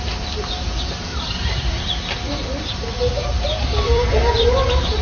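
Outdoor ambience: a low rumble with faint, scattered bird chirps, and distant voices that grow louder about three seconds in.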